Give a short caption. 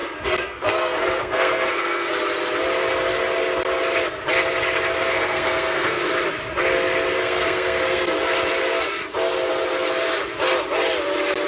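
Nickel Plate Road 765, a 2-8-4 Berkshire steam locomotive, sounds its chime whistle as it approaches: several notes at once in a long series of blasts with short breaks, the pitch sagging now and then as the whistle is feathered.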